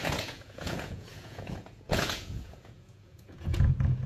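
A fabric curtain swishing several times as it is pushed aside. Near the end a metal door latch is worked open.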